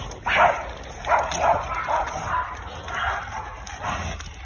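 Pomeranians barking in a run of short, high yaps, several a second.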